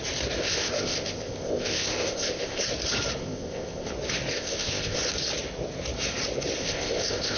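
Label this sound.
crochet hook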